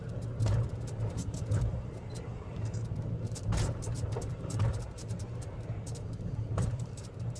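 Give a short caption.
Funicular car running along its track: a steady low hum with frequent irregular clicks and knocks.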